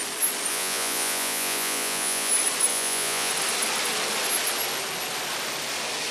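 Pratt & Whitney PT6 turboprop engine running just after a good start, a steady rush of noise with a thin high-pitched turbine whine over it, its propeller still feathered. It is heard through the test cell's glass window, swelling slightly about halfway through.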